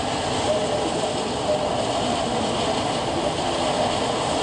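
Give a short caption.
Steady, loud engine roar that runs unbroken, with no clear rise or fall in pitch.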